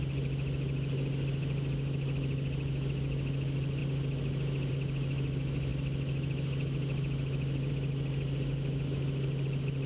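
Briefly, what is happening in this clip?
Robinson R44 Raven II helicopter in level cruise flight: its six-cylinder Lycoming piston engine and rotors make a loud, steady drone heard from inside the cabin, dominated by a deep hum that holds one pitch.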